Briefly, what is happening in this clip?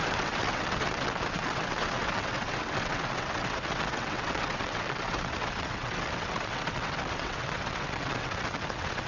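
Rain falling steadily: an even hiss of many drops that holds without a break.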